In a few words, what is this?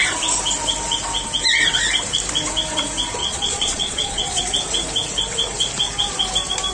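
chirping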